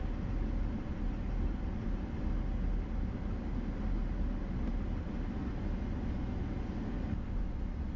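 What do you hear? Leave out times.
Cabin noise of a Chevrolet Silverado pickup driving on a gravel road: a steady low rumble of tyres on gravel and the engine.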